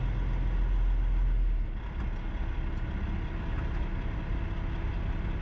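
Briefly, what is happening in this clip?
Steady road noise of a vehicle driving on a highway.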